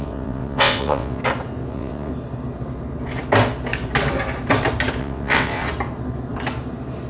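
Irregular clicks and knocks of kitchen items being handled, about nine in all, over a steady low hum. The sharpest knock comes about three and a half seconds in.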